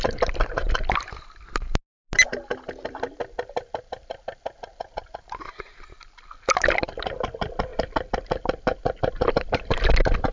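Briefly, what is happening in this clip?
Suction pool cleaner heard underwater.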